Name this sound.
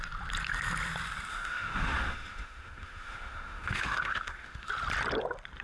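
sea waves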